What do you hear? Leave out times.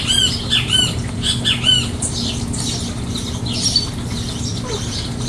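Small birds chirping and calling over and over.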